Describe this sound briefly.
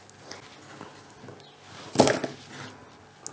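Kitchen work on a wooden cutting board while halving cherry tomatoes.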